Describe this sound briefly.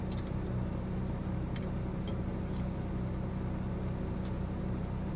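Case IH 8230 combine's diesel engine running steadily at a standstill.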